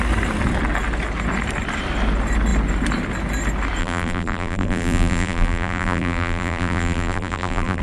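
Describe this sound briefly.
Wind buffeting a handlebar-mounted GoPro on a mountain bike, with tyre noise and small rattles from riding a dirt singletrack.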